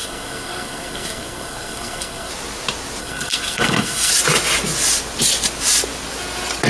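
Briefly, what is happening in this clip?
Scattered sharp clicks, taps and short scrapes of small plastic and metal parts as a Toyota remote key's plastic shell is pried apart with a small screwdriver and its pieces are handled and set down on a table.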